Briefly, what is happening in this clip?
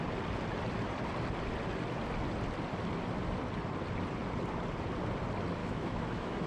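Mountain stream running over rocks and a small cascade: a steady rush of water.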